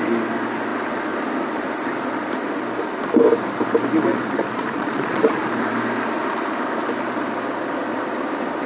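Game-drive vehicle's engine running steadily, with a single sharp knock about three seconds in and a lighter one a couple of seconds later.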